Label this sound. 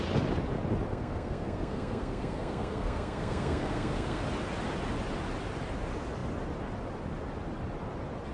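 rushing noise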